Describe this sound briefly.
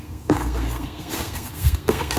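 Cardboard packaging and plastic wrapping handled by hand: irregular rustling and crinkling, with a few sharper crackles and knocks, over a faint steady hum.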